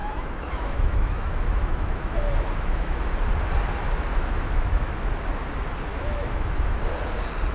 Vennford Reservoir windward shore - the trees sing and dance to storm eleanors tune
a small belt of mixed but mainly coniferous tall trees surround the beautifully small Vennford reservoir on Dartmoor. Storm Eleanor was doing her creative best and the trees were interpretive singers and dancers to her tune....truly magical.
Recorded on hand held Olympus LS5 with on-board mics
United Kingdom, 4 January